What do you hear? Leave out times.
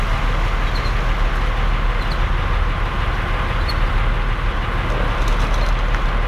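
Floodwater rushing down a street, a steady even rush.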